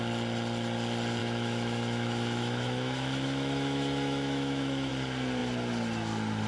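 Portable fire pump's engine running at full throttle, pumping water through two hose lines to the nozzles. Its note rises a little about two and a half seconds in and drops back near the end.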